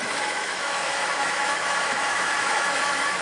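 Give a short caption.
Compact tractor engine running under load as the tractor moves in with its front loader to push over trees.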